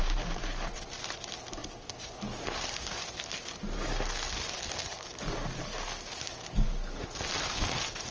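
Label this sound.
gym chalk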